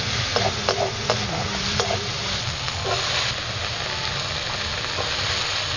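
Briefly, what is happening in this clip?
Chopped banana stem sizzling steadily as it fries in oil in an aluminium wok.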